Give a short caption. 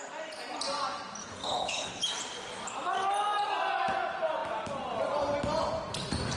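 Basketball game in a large gym: the ball bouncing on the wooden court again and again, with players calling out to each other, all ringing in the hall.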